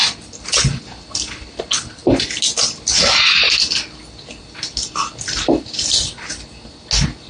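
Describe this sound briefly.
Boiled peanut shells being split open by hand, a scattered run of soft, irregular cracks and wet squishes, with some chewing.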